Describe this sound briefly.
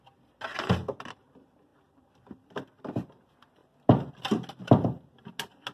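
A refrigerator thermostat and its plastic housing being handled and fitted back into place: irregular clicks, taps and plastic knocks, with louder knocks now and then.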